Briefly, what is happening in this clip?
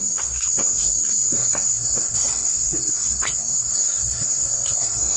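Insect chorus, a steady high-pitched shrill that runs on unbroken, with faint scattered footsteps on grass and pavement.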